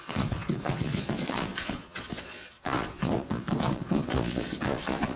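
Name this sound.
bricks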